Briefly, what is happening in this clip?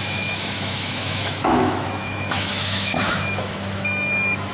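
Machine noise from a three-spindle ATC CNC router with an automatic loading table.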